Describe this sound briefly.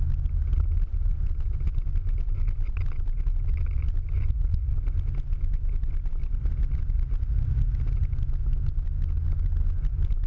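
Ford Mustang Boss 302's 5.0-litre V8 engine running under way on track, heard from inside the cabin as a steady low drone.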